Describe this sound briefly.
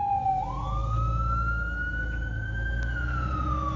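Fire engine siren on a slow wail.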